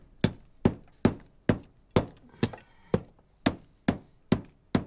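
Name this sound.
hammer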